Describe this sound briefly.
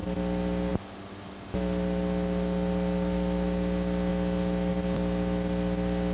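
Steady electrical buzz with a stack of overtones, typical of hum on a videotape's audio track.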